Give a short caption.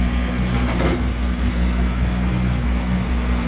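Mattervispa river in flood, a swollen brown torrent rushing past: a loud, steady noise of rushing water with a strong low rumble.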